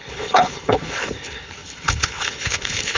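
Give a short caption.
Handling sounds of black tape being wrapped and pressed onto foam pipe insulation, with tin snips in hand: scattered clicks and knocks and a light rustle of a hand on the foam.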